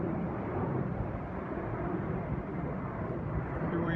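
Steady outdoor background rumble with a faint low hum and no distinct events.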